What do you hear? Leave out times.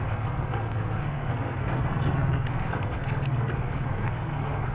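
Lovebirds giving short, shrill chirps: a few faint ones scattered through.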